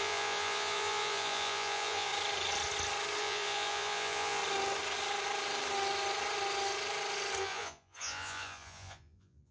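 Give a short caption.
Converted cordless drill on an 18-volt Makita battery, a corded drill rebuilt for battery power, boring into a concrete paving block with a masonry bit. After a short trigger blip.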